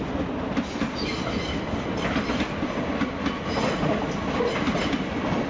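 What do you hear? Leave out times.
Passenger train running, its wheels clicking over rail joints.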